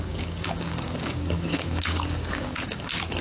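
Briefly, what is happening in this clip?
Two people biting and chewing crisp battered fried chicken and battered onion and pepper pieces.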